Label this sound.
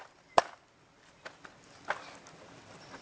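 cleaver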